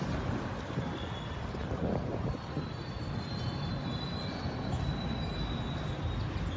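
Steady rumbling noise of a bicycle ride, with wind on the microphone and a few faint, thin high squeaks.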